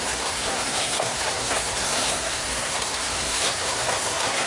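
Steady hiss of water running into an aquaponics grow bed of lava rock, with light clicks of the rocks shifting under hands.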